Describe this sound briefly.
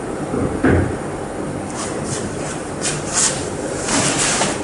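Soft handling noises over a steady hiss.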